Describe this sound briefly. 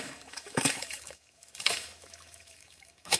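Splashing and sloshing in shallow muddy water as fish are caught by hand in the mud, with several sharp splashes at uneven intervals.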